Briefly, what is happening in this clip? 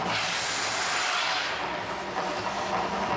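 The Mirage's artificial volcano erupting.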